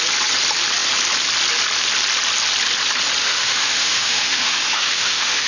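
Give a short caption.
Breaded veal schnitzels frying in a wide pan of hot oil, the oil sizzling in a loud, steady hiss.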